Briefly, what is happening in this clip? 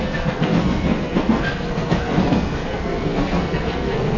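JR West 221 series electric train running, heard from inside the carriage: a steady rumble with wheels clicking over rail joints now and then, and a thin whine that slowly falls in pitch.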